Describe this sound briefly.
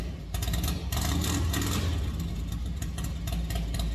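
Cold start of a 1991 Harley-Davidson FXR's air-cooled Evolution V-twin, fed by an S&S carburetor and breathing through a Thunderheader exhaust: a few faint clicks.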